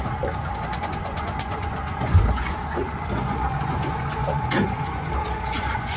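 Outboard motor of a small fishing boat running steadily at slow trolling speed, with light ticks and knocks on board, the loudest about two seconds in.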